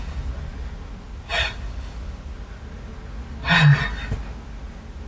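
A woman breathing hard while doing flutter kicks: faint sharp exhales, one about a second in and a stronger one about three and a half seconds in with a little voice in it.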